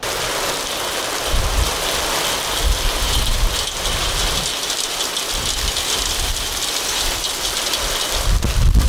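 Heavy rain pouring down in a rainstorm: a dense, steady hiss that starts abruptly. Low rumbling swells come in about one and a half seconds in and again near the end.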